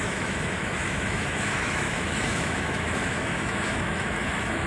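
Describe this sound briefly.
Steady road noise inside a car driving at highway speed: tyre rumble and engine hum through the cabin, with a rush of wind.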